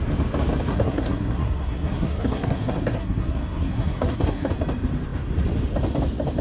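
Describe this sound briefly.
Freight train of loaded tank cars rolling past, steel wheels clicking over rail joints in a repeating clickety-clack over a steady rumble.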